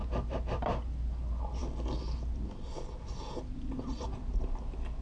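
Someone slurping instant cup ramen noodles off chopsticks and chewing them. There is a quick run of clicks in the first second, the last one sharpest.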